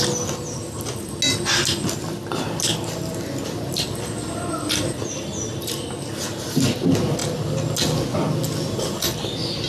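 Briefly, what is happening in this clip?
Eating rice and dal by hand: wet chewing and lip-smacking in quick runs of small clicks, and fingers mixing rice and dal against a steel plate.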